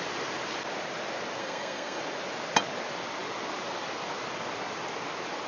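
Steady rushing of a flowing river, with a single sharp click about two and a half seconds in.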